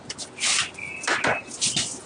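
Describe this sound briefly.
A bundle of copper magnet wire rubbing and clicking against the slots and insulation paper as it is hand-fed into an electric motor stator: rapid irregular scratches and ticks.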